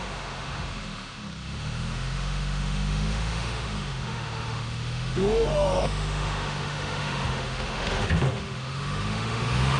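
Suzuki Jimny JA71's 550cc three-cylinder engine running at low revs while crawling over rocks, its pitch rising and falling a little. A few sharp knocks a little under eight and a half seconds in.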